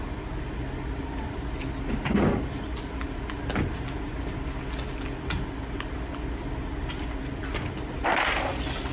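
Handling noises at a paper-covered projector screen: one loud thump about two seconds in, a fainter knock a second and a half later, and a short rustle of paper being smoothed near the end, over a steady low room hum.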